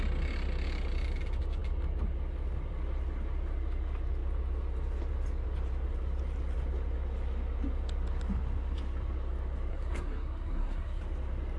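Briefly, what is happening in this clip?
Steady low rumble of a fishing boat's engine mixed with wind on the microphone.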